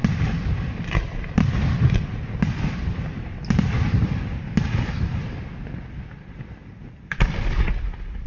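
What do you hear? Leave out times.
Aerial firework shells bursting in a night display: a rapid series of sharp bangs and cracks over a continuous low rumble.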